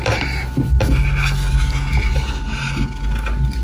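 Dry-erase marker tip rubbing over a smooth glazed plate as a small circle is drawn, with a few light knocks in the first second.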